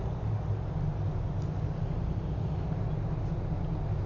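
Twin diesel engines of a Sunseeker 76 motor yacht running with a steady low drone, one engine in ahead and the other in astern, spinning the boat in place.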